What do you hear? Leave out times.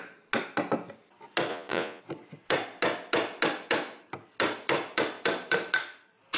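Woodworking: a steady, even power-tool noise on wood.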